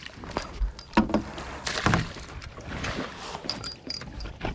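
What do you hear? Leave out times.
A hooked fish splashing at the side of a boat as it is reeled in and netted, mixed with rattles and clicks of the rod, reel and landing net and sharp knocks against the boat.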